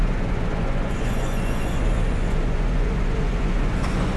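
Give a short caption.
Car driving through city traffic: a steady low engine and road rumble.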